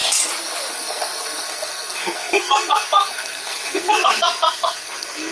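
Camping gas burner flaring on liquid-feed gas at full power, a steady hiss of flame. Over it a man laughs in short 'ha-ha' bursts, three a little before halfway and a quicker run of about six near four seconds in.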